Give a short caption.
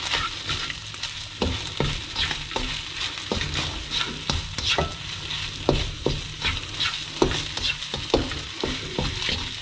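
Fried rice sizzling in a nonstick frying pan on a gas burner while a slotted spatula stirs and scrapes it in many quick strokes.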